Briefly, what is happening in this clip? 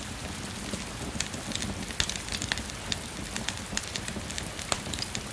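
Wood fire crackling with many irregular sharp pops, over the steady patter of rain.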